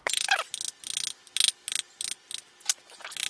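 A metal rod tapping the rind on the top of a halved pomegranate held over a glass bowl, about a dozen quick taps in a loose rhythm. Each tap knocks seeds loose into the bowl.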